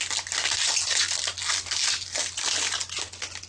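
Foil wrapper of a Bowman Chrome baseball card pack being torn open and crinkled by hand: a dense run of crackles and rustles that stops about three seconds in. A faint low hum runs underneath.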